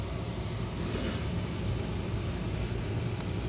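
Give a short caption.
Steady mechanical hum of air-conditioning equipment running.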